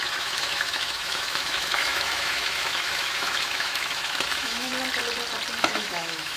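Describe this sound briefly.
Whole fish frying in hot oil in a pan, a steady crackling sizzle that slowly grows quieter.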